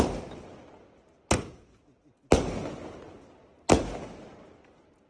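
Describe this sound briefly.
A 240-shot fireworks cake firing its shots: a long run of sharp bangs, singly and in quick clusters of two or three, each trailing off in a short echo.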